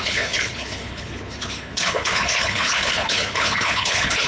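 Batter being stirred in a stainless steel mixing bowl: a utensil scraping and clicking against the metal in quick repeated strokes, louder from about two seconds in.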